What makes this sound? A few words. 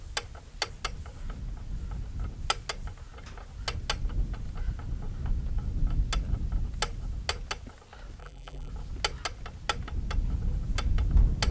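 spinning wheel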